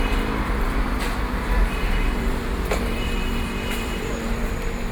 South Tibet Road, Shanghai - on the road
Walking on the road, Traffic Sound, Binaural recording, Zoom H6+ Soundman OKM II